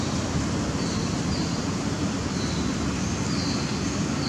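Outdoor ambience: a steady low rumble with a short, high chirp from a small bird or insect repeating about once a second.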